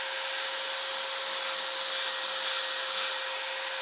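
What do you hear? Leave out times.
Angle grinder with a sanding disc running at a steady pitch against a piece of sonokeling root wood.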